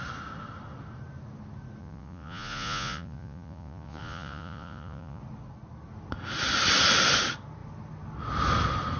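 A person breathing heavily and slowly, about five drawn-out breaths, the loudest one about six and a half seconds in, over a low steady hum.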